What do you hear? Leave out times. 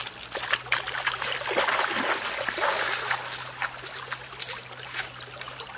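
Water splashing and trickling as lettuce is rinsed in a woven basket in a shallow stream, over a steady high-pitched insect drone.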